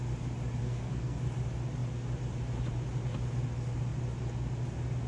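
Steady low mechanical hum, with a couple of faint ticks about three seconds in.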